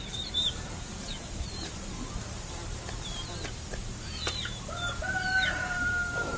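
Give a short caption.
A hen dust-bathing in dry soil.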